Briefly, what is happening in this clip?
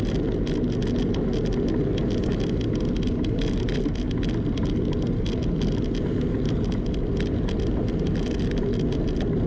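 Steady wind rushing over the microphone of a camera on a moving bicycle, with low tyre-on-pavement rumble and frequent small rattles from the bike.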